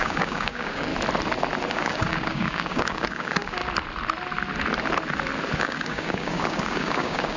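Steady rain falling on lake water and the kayak: a dense, even patter of countless drops.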